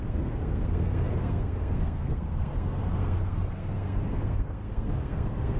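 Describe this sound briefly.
Wind buffeting the microphone on the open top deck of a moving bus, a steady low rumble mixed with the bus and street traffic noise.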